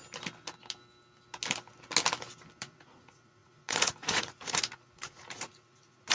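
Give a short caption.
Clear plastic snack bag of fish crackers crinkling in bursts as it is handled, snipped open with scissors, and the crackers tipped out into a ceramic bowl, with short pauses between bursts.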